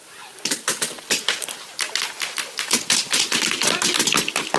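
Paintball markers firing in rapid, irregular strings of sharp pops: a few scattered shots at first, then heavy firing from about one and a half seconds in that stops shortly before the end.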